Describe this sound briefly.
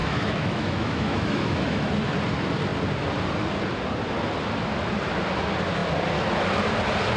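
Four Blue Angels F/A-18 jets taking off together in diamond formation on afterburner.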